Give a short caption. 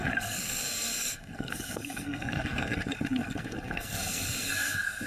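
Scuba diver breathing through a regulator underwater.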